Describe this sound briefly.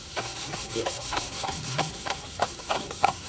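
Damp cloth rubbed briskly back and forth over sanded paint on a plastic model panel, polishing it with toothpaste.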